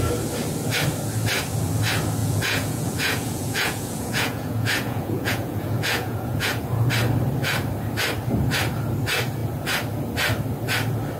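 Kapalbhati yoga breathing: a run of short, forceful exhalations through the nose, evenly paced at about two a second, faint.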